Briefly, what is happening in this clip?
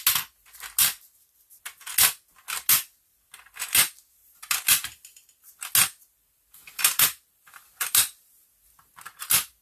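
Translucent plastic tetromino pieces dropped one after another into a wooden-framed clear acrylic Tetris puzzle, each landing on the stack with a sharp plastic clack.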